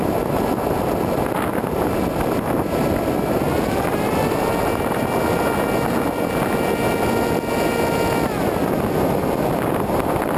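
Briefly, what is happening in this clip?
Steady wind rush on the onboard camera microphone of a Multiplex Easystar RC glider in flight.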